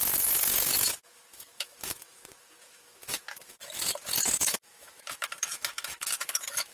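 Small frame saw rasping through a wooden batten in a miter box, stopping abruptly about a second in. Scattered light clicks and knocks follow as the wood and the saw are handled.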